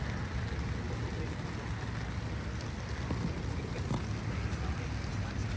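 Steady patter of rain, with a couple of light plastic clicks a little after the middle as a boxed diecast car is handled and set back on the table.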